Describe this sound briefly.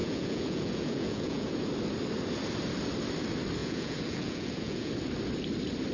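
Steady low rumble of ocean surf, with foamy water washing around the legs in the shallows.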